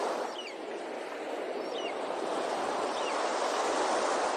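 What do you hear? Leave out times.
A steady rushing noise.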